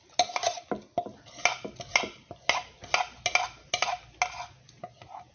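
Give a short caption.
Metal spoon clinking and scraping against a plastic bowl as rice and noodles are stirred and scooped.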